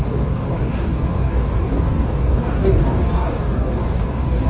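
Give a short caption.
Las Vegas Monorail train (Bombardier M-VI) running between stations, heard from inside the car: a steady low rumble with a faint constant hum from the drive and a few light bumps along the beam.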